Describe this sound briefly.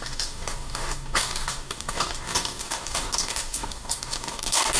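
Paper or plastic packaging being handled: crinkling, rustling and tearing in irregular bursts.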